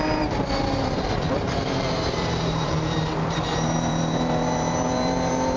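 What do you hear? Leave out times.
Ginetta G50 GT4 race car's V6 engine heard from inside the cabin under hard acceleration.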